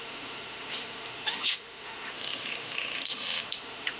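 Budgerigar calling in short, sharp, high chirps and squawks. The loudest is a rising squawk about one and a half seconds in, followed by a warbling chatter.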